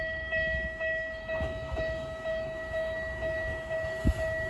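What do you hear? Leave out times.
A Japanese level-crossing alarm rings in a steady run of quick, repeated dings.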